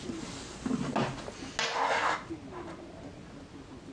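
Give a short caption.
Drilled steel blocks and a hand tool being handled on a steel drill-press table, giving scattered clinks and knocks.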